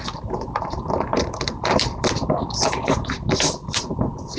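A sheet of printer paper being folded by hand on a table: faint, irregular rustling and soft clicks as it is handled and creased, with a crisper stroke about two seconds in and again near four seconds.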